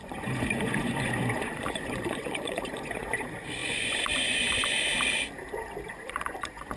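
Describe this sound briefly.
Scuba diver breathing through a regulator, heard through the camera's underwater housing. Each breath is a short hiss on the inhale.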